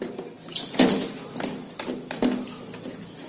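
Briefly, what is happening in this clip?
A taped cardboard shipping box being opened and handled by hand.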